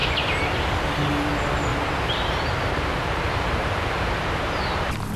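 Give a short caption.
Steady rushing of river water.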